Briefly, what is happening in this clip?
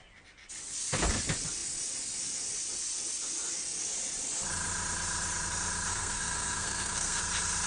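An airbrush spraying fluorescent yellow paint: a steady high hiss of air and atomised paint.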